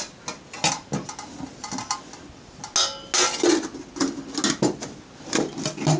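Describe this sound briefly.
Stainless steel camping pots and lids clinking and clattering as they are handled, nested and stacked.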